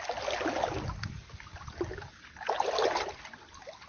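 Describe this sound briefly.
Shallow water splashing and sloshing in irregular bursts as someone wades and works a fishing net through weedy water.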